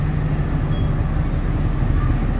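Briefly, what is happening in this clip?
Diesel-hauled passenger train moving out of a station: a steady low rumble of the locomotive's engine and the rolling train.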